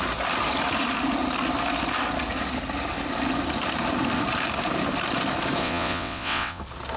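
Dry high-strength concrete mix pouring out of a paper bag into a plastic bucket holding mixing water: a steady rush of falling grit that eases off near the end.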